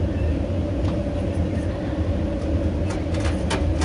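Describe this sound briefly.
Steady low rumble of a running motor vehicle.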